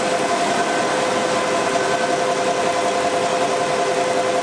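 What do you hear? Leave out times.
Müller Martini Progress two-colour web offset press running steadily, its zig-zag folder laying down printed paper. The sound is an even mechanical din with several high whines, each held on one pitch.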